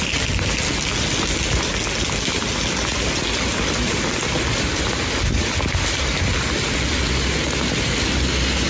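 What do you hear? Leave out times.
Steady rain falling on wet pavement and puddles.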